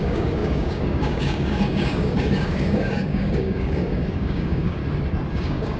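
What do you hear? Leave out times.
A Canadian Pacific freight train rolling past. The rumble of its wheels on the rail is steady, with repeated clicks as the wheels pass over the rail joints.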